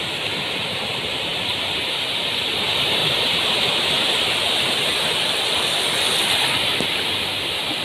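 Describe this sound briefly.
Ocean waves washing onto a beach.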